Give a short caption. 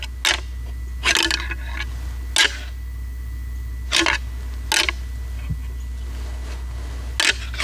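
Rattling antlers: a pair of deer antlers clacked and ground together in short, irregular clusters of sharp clicks with pauses between. It is a subtle rattling sequence imitating two young whitetail bucks sparring, to call a buck in.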